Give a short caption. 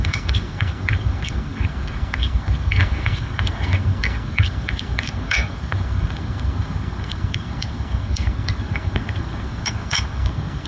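Metal spatula clicking and scraping against a porcelain evaporating dish while ammonium chloride and calcium hydroxide powders are stirred together: many light, irregular clicks.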